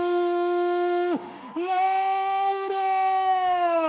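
A male ring announcer's voice calling out a fighter's name in two long held tones: the first held steady for over a second, then after a short break a second, slightly higher one held for about two seconds and dropping away at the end.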